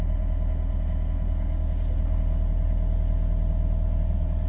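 John Deere compact excavator's diesel engine running steadily, heard from the operator's seat, with a constant hum from the machine over the engine sound.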